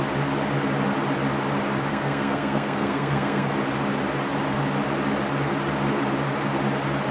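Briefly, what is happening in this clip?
Large Mastercraft metal-caged floor fan running steadily: an even rush of air with a low hum from the motor underneath.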